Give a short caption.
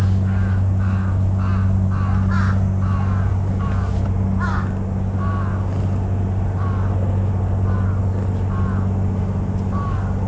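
A steady low hum.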